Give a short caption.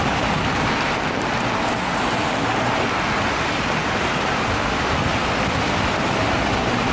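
Steady rain falling on wet fallen leaves and pavement, with car traffic on the rain-soaked road.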